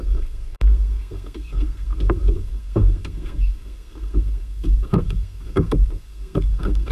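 Repeated knocks and thumps against the plastic hull of a Pelican Bass Raider 10E fishing kayak as gear is handled, over a steady low rumble.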